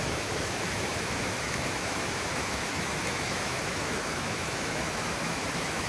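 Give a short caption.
Fast-flowing creek water rushing steadily, an even hiss with no breaks.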